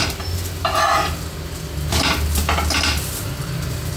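Metal spatula scraping and knocking against a flat griddle (tawa) as omelet-coated bread sandwiches are turned over, in several short strokes, with food sizzling on the hot pan. A steady low hum runs underneath.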